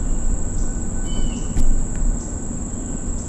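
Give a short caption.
Steady high-pitched drone of crickets and other insects.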